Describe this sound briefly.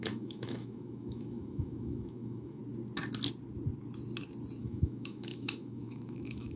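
Lego bricks being handled and pressed together: scattered small plastic clicks and rattles.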